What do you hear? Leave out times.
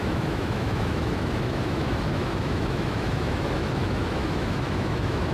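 Big Niagara Falls: whitewater pouring over granite ledges, a steady rushing of water.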